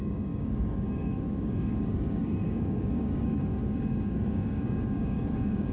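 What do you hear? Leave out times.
Cabin noise of an Airbus A320 rolling on the runway: a steady, heavy low rumble from the jet engines and airframe.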